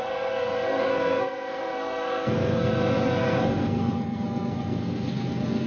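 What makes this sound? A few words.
locomotive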